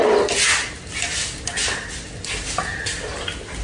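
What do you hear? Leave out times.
Scattered knocks and clatter of a wooden rolling pin and utensils against a wooden board as roti dough is shaped and rolled out.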